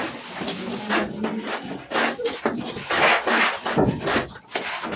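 Steel trowel scraping and spreading sand-cement plaster over a concrete beam in repeated uneven strokes, a few a second.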